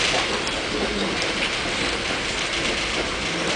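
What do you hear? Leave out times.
Amtrak passenger train heard from inside the coach while running through a tunnel: a steady rumble of wheels on rail, with scattered clicks over joints and a few brief wheel squeals.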